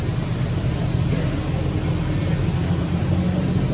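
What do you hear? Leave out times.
Steady low hum of motor traffic as a car drives past.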